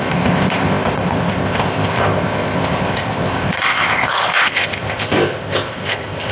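Utensils clinking and scraping against a glass mixing bowl of whipped meringue, a quick cluster of clinks about three and a half seconds in and a single knock shortly after.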